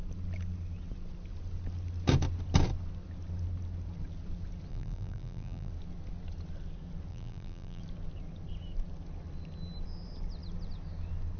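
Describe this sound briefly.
Water lapping and gurgling against a drifting kayak's hull.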